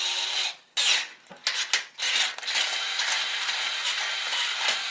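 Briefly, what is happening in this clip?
Electric hand drill boring a half-inch hole through a steel hinge plate.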